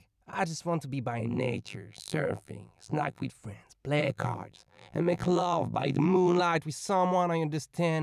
Speech > Solo speech
Surfer dude - I just want to be by nature
Subject : Recording my friend going by OMAT in his van, for a Surfer like voice pack. Date YMD : 2025 August 06 Location : At Vue de tout albi in a van, Albi 81000 Tarn Occitanie France. Shure SM57 with a A2WS windshield. Weather : Sunny and hot, a little windy. Processing : Trimmed, some gain adjustment, tried not to mess too much with it recording to recording. Done inn Audacity. Some fade in/out if a one-shot. Notes : Tips : Script : Everybody wants to bank, I just want to be by nature surfin’, snack with friends, play cards, and make love by the moon light with someone I understand and who understands me. You feel me?
2025, 20s, A2WS, Adult, August, Cardioid, Dude, English-language, France, FR-AV2, In-vehicle, Male, mid-20s, Mono, one-shot, oneshot, RAW, sentence, Single-mic-mono, SM57, Surfer, Tascam, VA, Voice-acting